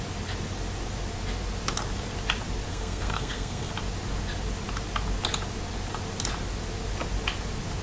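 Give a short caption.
Irregular clicking of a computer mouse and keyboard, with a steady low hum underneath.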